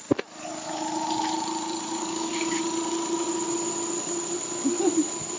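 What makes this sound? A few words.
engine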